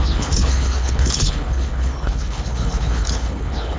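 A few light metal clinks as a steel washer is handled and set onto the centrifugal switch plate of an old drill-press motor, over a steady low background hum.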